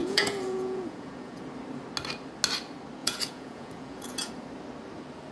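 A metal spoon clinking against a stone mortar of sambal, about six sharp clinks spread over the first four and a half seconds. A brief held hum-like tone sounds in the first second.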